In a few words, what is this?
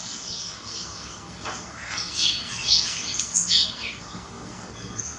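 animal calls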